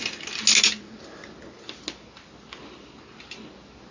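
Metal finger blades of a leather Freddy Krueger glove clicking against each other as the worn glove's fingers flex: a quick run of sharp clicks in the first second, then a few faint ticks.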